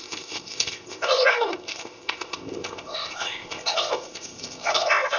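Young children's voices: several short, high-pitched calls and phrases about a second apart.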